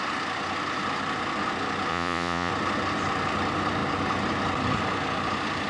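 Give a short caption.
A fire truck's engine running steadily.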